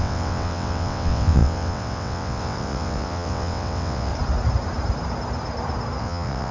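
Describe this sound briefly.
Steady high-pitched insect trill over a soft outdoor background hiss.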